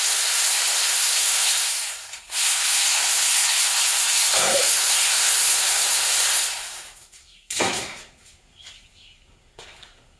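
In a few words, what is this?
power ratchet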